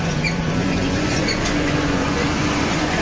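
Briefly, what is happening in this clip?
Nissan Patrol 4x4's engine running at low revs as it crawls up a rocky track.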